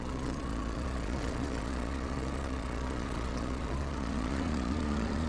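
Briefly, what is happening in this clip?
ATV engine running while the machine is ridden, its pitch rising and falling several times as the throttle is opened and eased.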